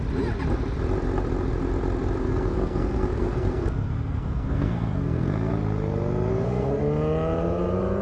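Suzuki DRZ400SM motorcycle's single-cylinder engine running at a steady low speed, then, after an abrupt change about three and a half seconds in, revving up as the bike accelerates away, its pitch rising steadily until near the end.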